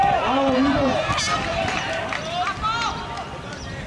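Several voices shouting and calling out at once from the sidelines and pitch of an outdoor football match, loudest in the first second or so as an attack goes at the goal.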